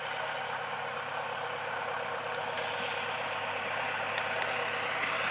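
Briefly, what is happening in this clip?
SU42 diesel locomotive's engine working hard as it approaches with a passenger train, a steady engine drone that grows steadily louder.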